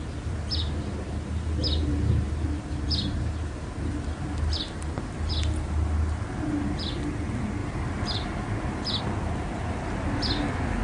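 Short high chirps repeating roughly once a second, each dropping slightly in pitch, over a low steady hum.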